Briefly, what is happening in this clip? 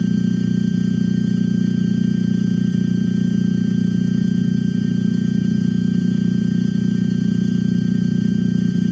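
A steady low electrical hum with faint hiss, unchanging throughout and with no room sounds on top: the noise of the audio line while the microphone is switched off.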